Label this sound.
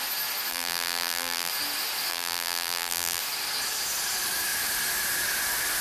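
angle grinder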